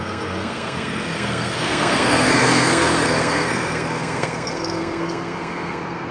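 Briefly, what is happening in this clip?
Street traffic.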